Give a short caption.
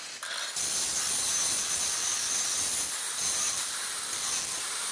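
Angle grinder deburring drilled square steel tubing: the spinning disc grinds against the steel with a harsh, steady hiss.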